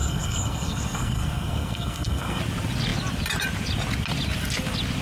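Outdoor ambience: a steady low rumble, a bird chirping a quick series of high notes in the first second or so, then a few sharp clicks, the loudest about four seconds in.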